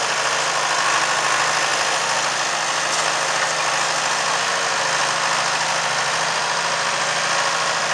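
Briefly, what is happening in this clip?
John Deere tractor's diesel engine running steadily.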